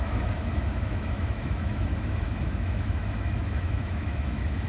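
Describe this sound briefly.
Colas Class 66 diesel freight locomotive, with a two-stroke V12 engine, approaching and passing at speed.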